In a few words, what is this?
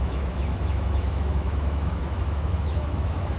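traffic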